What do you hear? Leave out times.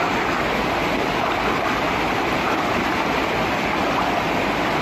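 Shallow rocky stream running steadily, with a few faint splashes and clicks over the flow.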